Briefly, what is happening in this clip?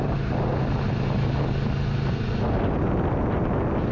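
Motorcycle engine running at a steady cruise with wind noise on the microphone.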